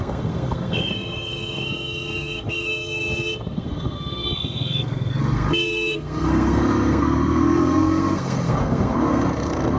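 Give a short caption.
Royal Enfield Bullet motorcycle running on the road through traffic, with its single-cylinder engine and road noise throughout. Vehicle horns honk several times.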